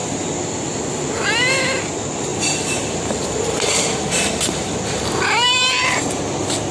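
Domestic cat meowing twice: a short meow about one and a half seconds in and a louder, longer meow near the end, with a single sharp click in between.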